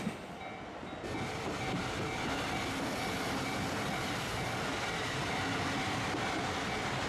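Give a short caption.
Commuter trains rumbling past a level crossing one after another, their wheels clattering over the rail joints.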